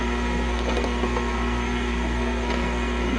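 Steady electrical mains hum with a few faint light clicks.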